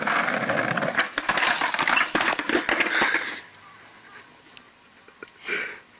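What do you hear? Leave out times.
Skateboard wheels rolling on stone paving with sharp clacks and knocks as the skater goes for the stairs and bails, the board clattering onto the stone steps.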